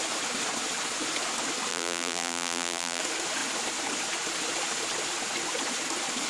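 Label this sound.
stream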